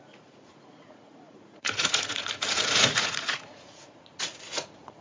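Plastic food packaging crinkling and rustling as it is handled, in a longer bout about one and a half seconds in and a shorter one near the end.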